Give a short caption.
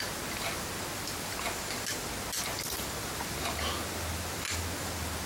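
Scattered faint clicks and ticks of a small screwdriver working the screws of a revolver's brass trigger guard, the screws being given a final round of tightening.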